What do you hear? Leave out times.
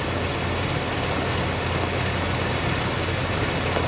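DAF XF truck's diesel engine running, a deep steady hum.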